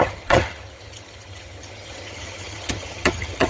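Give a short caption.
Hammer blows on a timber frame joint, driving a crossbeam against a wooden post: a quick run of about five strikes, a short pause.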